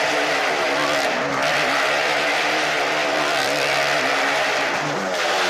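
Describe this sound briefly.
Motorcycle engine running hard at steady high revs as the bike circles the vertical wall of a wooden wall-of-death drum.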